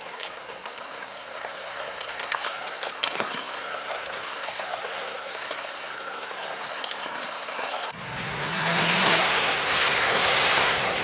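A 4x4 driving off-road over stony ground, with a steady crackle of clicks from the tyres and stones. About eight and a half seconds in, an engine running at a steady note and a loud rushing noise come in abruptly.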